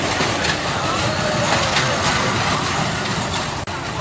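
A small roller coaster's train of cars rumbling and clattering steadily along its steel track.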